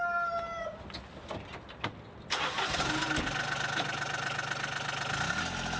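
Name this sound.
UTV engine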